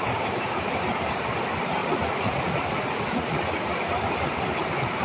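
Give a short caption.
River water rushing steadily over a low rock ledge in white water, a loud and even noise.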